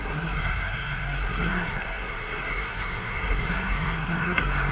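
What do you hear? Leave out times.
Arctic Cat M8 snowmobile's two-stroke engine revving up and down again and again as it carves through deep powder, with a steady high whine alongside.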